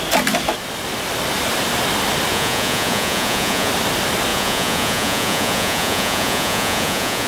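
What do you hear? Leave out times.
Hammer driving nails into wooden roof planks.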